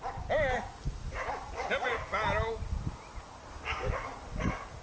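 Border collie puppies yipping and whining: short, high, wavering calls in two clusters in the first half, then two brief yips near the end.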